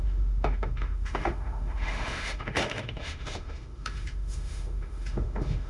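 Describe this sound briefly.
Hands handling a metal steelbook case and its plastic slipcover: three sharp clicks and taps, with soft sliding and rustling of the plastic sleeve between them.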